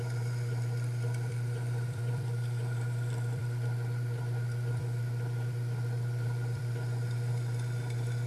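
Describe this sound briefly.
A steady low hum that does not change in pitch or level, with nothing else standing out over it.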